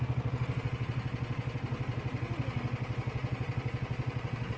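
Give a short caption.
Small engine of a tiller-steered Thai long-tail style tour boat running steadily under way, with a rapid, even chugging that holds the same pace throughout.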